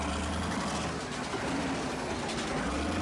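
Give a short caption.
Heavy 6x6 MAN trial truck's diesel engine working hard under load, its pitch rising and falling as it revs.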